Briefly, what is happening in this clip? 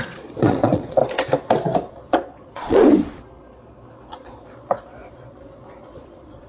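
Kitchen clatter of dishes, pans and utensils being handled and set down.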